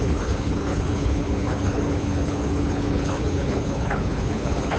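Underground rail station ambience: a steady low rumble with a constant hum and a few faint clicks.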